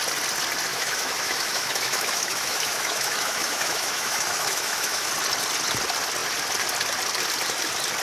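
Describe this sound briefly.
Muddy rainwater runoff rushing steadily along a dirt channel in a heavy downpour.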